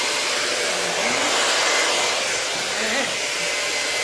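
Revlon handheld hair dryer running steadily, blowing air across wet acrylic paint on a canvas to spread it in a Dutch pour.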